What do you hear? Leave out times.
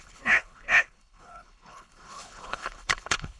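Goose honking.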